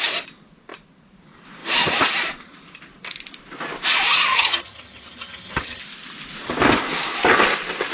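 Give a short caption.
Ice-fishing reel being cranked in several short bursts, its gears whirring with a ratcheting sound.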